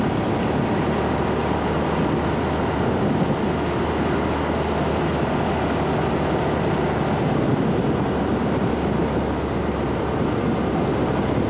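Honda Super Cub's single-cylinder four-stroke engine running steadily at cruising speed, heard from on the bike, mixed with a steady rush of wind on the microphone.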